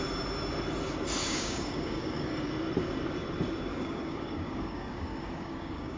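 Passenger train in motion, heard from on board: a steady rumble and rattle of the coach on the track, with a brief rush of hiss about half a second in.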